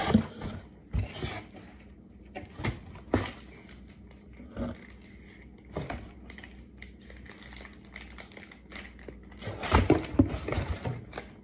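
Packaging handled by hand: crinkling and rustling with scattered clicks and taps, busiest near the end.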